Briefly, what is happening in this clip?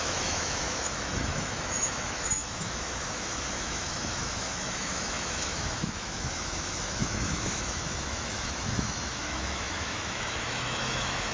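Road traffic going round a roundabout.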